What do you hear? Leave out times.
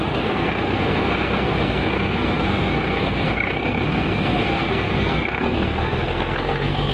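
Ro-Ro ferry's engine running steadily under way, with water rushing along the hull.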